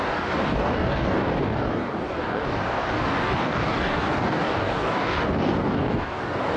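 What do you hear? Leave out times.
Airflow buffeting the microphone of a camera mounted on a large RC sailplane as it descends with its butterfly (crow) brakes deployed: a loud, surging wind noise.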